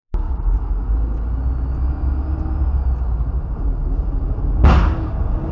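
Car driving, heard from inside the cabin as a steady low road and engine rumble that starts abruptly a moment in. About five seconds in there is one sharp, loud bang.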